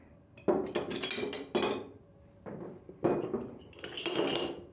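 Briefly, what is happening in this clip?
Metal clinking and scraping as 3-inch cam-and-groove (camlock) couplings are unlocked by hand: the cam levers are swung open and the male adapters pulled out of the female couplings.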